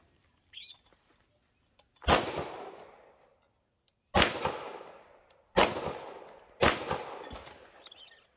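Four 9mm shots from a CZ pistol, fired one at a time: the first about two seconds in, then three more at shortening gaps of about two, one and a half, and one second. Each crack is followed by a long fading echo.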